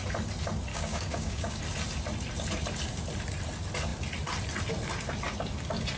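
Light, irregular taps and clicks of a small plastic ball and a cat's paws on concrete, one slightly louder tap about four and a half seconds in, over a steady low background rumble.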